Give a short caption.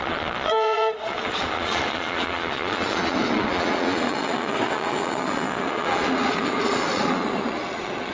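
Heritage Tait electric suburban train approaching, its wheels clicking over rail joints and growing louder as it nears.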